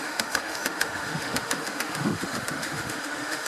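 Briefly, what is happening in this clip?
Garden railway train running along its track, picked up close from a camera riding on one of the wagons: a steady running noise from the wheels and running gear, with frequent sharp clicks and rattles throughout.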